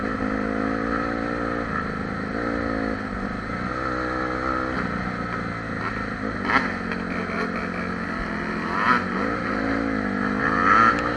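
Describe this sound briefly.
Polaris ATV engine running, heard from on board, its pitch rising and falling over and over as the throttle is worked along the trail.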